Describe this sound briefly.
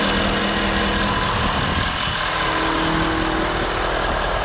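Ford 6.7L Power Stroke V8 turbodiesel idling steadily, heard up close from the open engine bay.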